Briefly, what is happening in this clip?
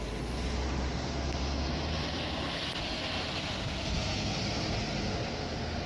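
Road traffic passing: a steady low engine rumble.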